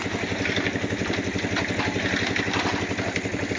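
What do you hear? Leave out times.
Concrete mixer's engine running steadily at an even pitch.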